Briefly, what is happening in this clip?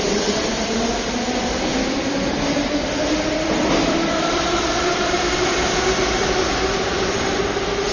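Metro train accelerating away from the platform: the whine of its traction motors rises steadily in pitch over the rumble of the wheels on the rails.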